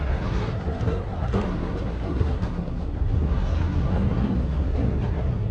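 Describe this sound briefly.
Heavy farm machine's diesel engine running steadily close by, loud and low-pitched, with some light rattling over it.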